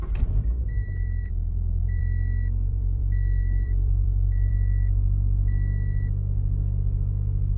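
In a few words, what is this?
car engine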